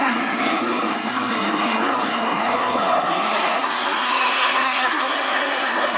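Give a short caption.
A pack of WISSOTA street stock race cars with V8 engines running hard at racing speed, loud and continuous, the engine pitch rising and falling as cars accelerate and pass.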